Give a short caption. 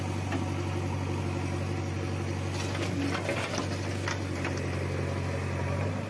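JCB 3DX backhoe loader's diesel engine running steadily while it works. A few short knocks stand out as the bucket digs and dumps soil into a steel tractor trolley.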